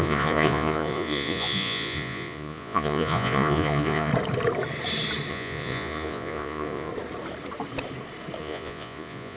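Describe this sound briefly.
Scuba breathing through a regulator heard underwater.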